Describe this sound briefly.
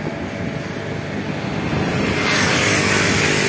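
Street traffic heard from a moving rider: small motorbike and car engines running close by over a steady rush of road noise, with no single event standing out.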